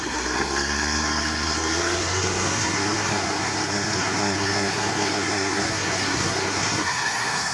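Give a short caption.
Ursus tractor's diesel engine working hard as it tows a semi-truck stuck to its axles.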